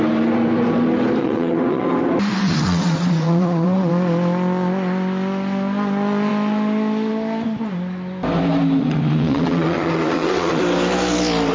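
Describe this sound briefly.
Toyota GR86 Cup race car's 2.4-litre naturally aspirated flat-four engine running hard at high revs as it drives past, the pitch climbing and dropping with gear changes and the pass-by. The sound jumps suddenly several times where the footage cuts between passes.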